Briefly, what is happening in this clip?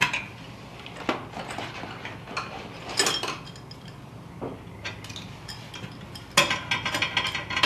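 Scattered metallic clicks and clinks of hand tools on a metal fitting as the line into an oil burner's drawer assembly is worked loose.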